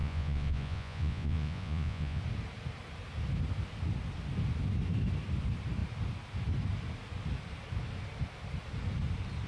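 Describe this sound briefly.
Gusty wind buffeting an outdoor microphone, a low rumble that rises and falls unevenly.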